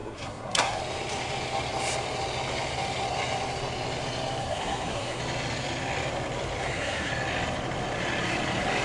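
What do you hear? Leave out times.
Hands slap and pat a slab of dough on a floured steel table a few times.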